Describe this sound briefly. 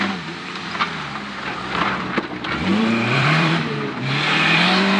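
Off-road 4x4's engine working at low revs.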